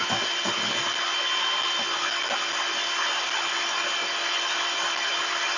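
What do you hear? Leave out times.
Russell Hobbs electric hand mixer running steadily with a high whine, its beaters whipping egg, oil and sugar in a glass bowl until fluffy.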